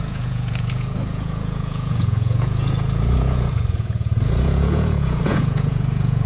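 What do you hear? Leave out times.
Yamaha Aerox scooter's single-cylinder engine running at low speed as it crosses a rocky creek bed, growing louder as it comes closer.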